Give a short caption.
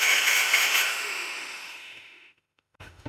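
Angle grinder with a thin disc grinding into a steel rebar held in a vise, a steady whine that dips and wavers as the disc bites the metal.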